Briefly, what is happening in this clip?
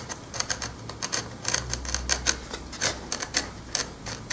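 Marking knife scoring along a pencilled line in a wooden panel: a run of faint, irregular ticks and small scratchy clicks as the blade is drawn through the wood fibres.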